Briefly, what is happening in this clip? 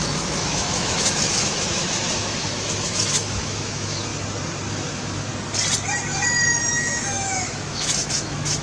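Steady hum of a Boeing 787-8's jet engines at taxi power.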